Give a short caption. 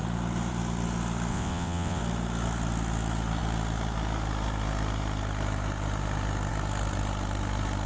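Tractor diesel engine running steadily under load, driving a PTO-powered paddy thresher, with the thresher's machinery adding a rushing noise.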